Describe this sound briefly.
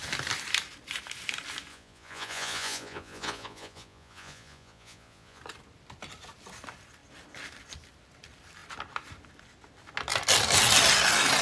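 Crumpled, stiff paper crinkling and rustling in short bursts as it is handled and folded.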